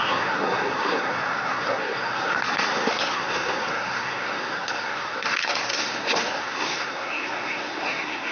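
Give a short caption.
Outdoor woodland ambience: a steady hiss with a few faint bird chirps.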